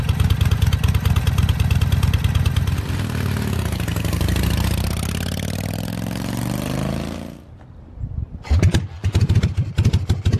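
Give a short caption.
Harley-Davidson Shovelhead V-twin engines running. The first engine runs.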